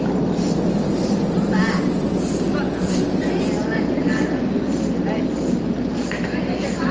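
Road-work machinery running steadily: a continuous heavy engine rumble with a rhythmic clatter about twice a second, and faint voices in the background.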